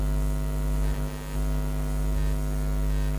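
Steady low electrical mains hum, an unchanging buzz that sits under the whole recording.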